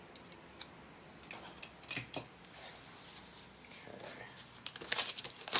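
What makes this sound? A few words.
cardboard box unpacking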